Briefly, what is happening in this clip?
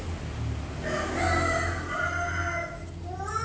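A rooster crowing.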